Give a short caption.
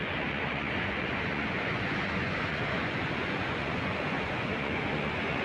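Steady, loud rush of the Aharbal waterfall and its white-water rapids pouring through a rock gorge.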